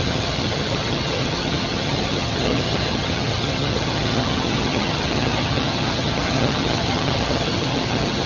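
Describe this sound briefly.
Bakery dough-handling machinery running: a dough divider and an inclined dough-climbing conveyor. The noise is steady and even, without pauses.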